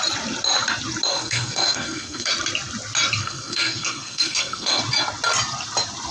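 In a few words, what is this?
cooking pan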